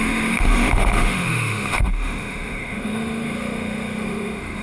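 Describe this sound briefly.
Quad (ATV) engine running at a fairly steady pitch as the quad rides over rough dirt and grass.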